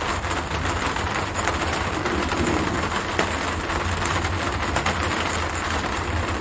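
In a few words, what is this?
rain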